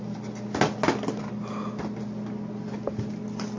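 Household objects being handled and set down: two sharp knocks about a second in, then a few lighter taps and rustles, over a steady low hum.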